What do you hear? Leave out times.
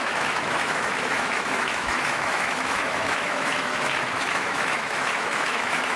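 A large audience applauding: dense, steady clapping from several hundred people, sustained without a break.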